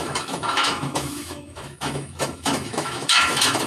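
Young racing pigeons moving about a loft floor with scattered knocks and rustles, then a burst of wing flapping a little over three seconds in.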